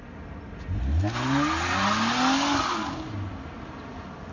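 2003 Nissan Altima revving hard in a front-wheel-drive burnout. From about a second in the revs climb and the front tires screech for about two seconds; the revs fall away and the screech stops a little after the three-second mark.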